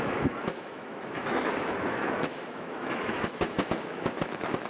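Aerial fireworks bursting: a dense run of sharp bangs and crackles over a steady hiss, with the reports coming thickest about three and a half to four and a half seconds in.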